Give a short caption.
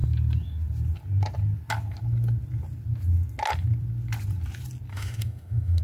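A soapy wet rag wiping and scrubbing a motorcycle's plastic air-filter housing, heard as scattered short rubbing and handling strokes.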